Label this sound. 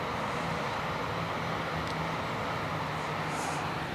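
traffic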